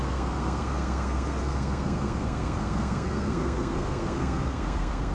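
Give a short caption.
Steady drone of a single-engine light aircraft's piston engine and propeller in flight, heard from inside the cockpit, with a constant rush of air noise over it.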